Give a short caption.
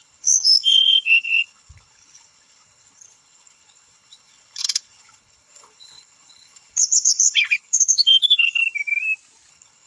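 Brown-chested jungle flycatcher singing.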